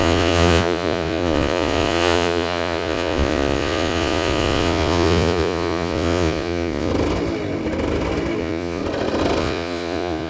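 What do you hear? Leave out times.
49cc two-stroke moped engine running just after a cold start, revved up and down with the pitch rising and falling.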